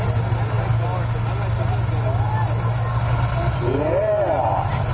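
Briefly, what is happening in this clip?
Engines of several combine harvesters in a demolition derby running steadily together, with voices and shouts rising over them a few times.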